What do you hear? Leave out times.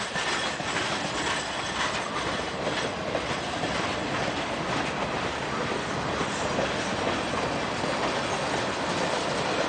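Freight train rolling past, its cars and wheels making a steady noise on the rails.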